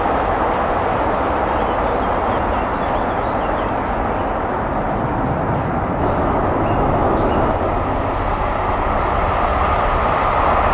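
Trains on an electrified main line: a steady rushing rumble of rolling stock on the rails, growing louder near the end as another train approaches.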